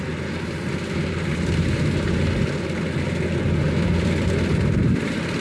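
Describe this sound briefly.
Kubota DC-105X combine harvester's diesel engine running as it cuts rice.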